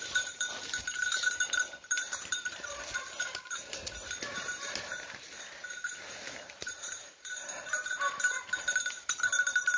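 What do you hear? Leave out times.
A bird dog's collar bell ringing, jingling irregularly as the dog hunts through thick cover. Crackling brush and footsteps through undergrowth run under it.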